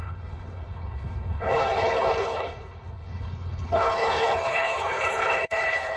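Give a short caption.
Diesel freight locomotive's air horn sounding a chord in several blasts for the grade crossing.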